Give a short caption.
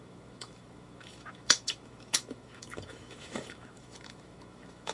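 Scattered sharp clicks and taps of plastic takeaway food containers and lids being handled, with a spoon knocking against them.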